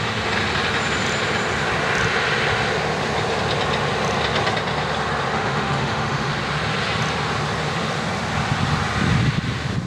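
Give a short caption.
Diesel engine of a John Deere four-wheel-drive tractor running steadily under load as it pulls an earth scraper through dirt.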